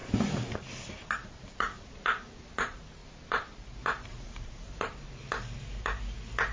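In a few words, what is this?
nail tapping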